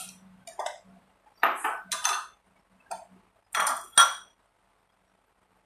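A run of about eight short, sharp clinks and knocks of small hard objects, the loudest two about four seconds in.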